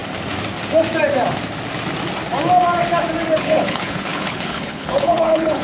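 Pigeons flapping out of a loft in a flock, a fluttering rush of many wings, with a man's voice calling out several times over it, once in a long held call.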